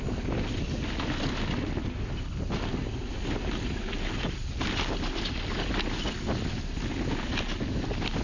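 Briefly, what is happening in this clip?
Wind buffeting the microphone of a camera on a mountain bike riding down a rough gravel trail. There is a steady deep rumble, with scattered knocks and rattles from the bike and tyres over stones.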